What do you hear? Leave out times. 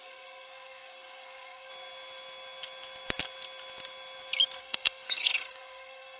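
Copic alcohol markers drawn across paper card in short scratchy strokes, colouring a bear's fur, in several quick bursts. Scattered sharp clicks come between the bursts, from the markers being uncapped, capped and set down.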